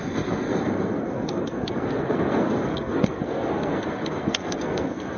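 Wind rushing over an action camera's microphone and skis sliding over the snow on a fast downhill run in a tuck: a steady, noisy rush with a few faint clicks.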